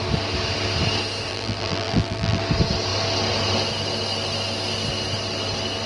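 CNC lathe running with a steady machine hum made of several held tones, with a few low knocks about two to two and a half seconds in.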